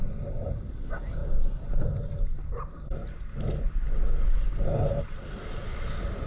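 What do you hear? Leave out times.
Underwater scuba breathing through a regulator.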